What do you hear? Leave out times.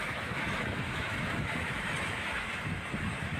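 Pakistan Railways passenger coaches rolling past at close range as an express train draws into the station: a steady rumble and clatter of steel wheels on the rails.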